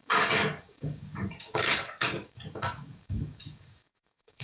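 K'nex plastic rods and connectors being picked up from a wooden tabletop and handled, giving a string of plastic clicks and clatters. A sharp click comes near the end as a piece is pushed into a connector.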